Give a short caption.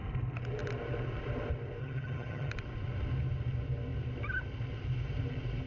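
A bicycle ridden on an asphalt path, heard from a handlebar-mounted camera: a steady low rumble of wind on the microphone and tyre noise.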